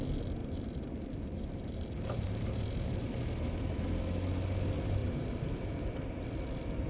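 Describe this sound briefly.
Steady low rumble of a vehicle rolling over the road, picked up by a camera mounted on it, with a few short rattles and knocks.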